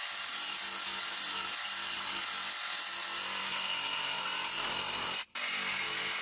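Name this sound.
jigsaw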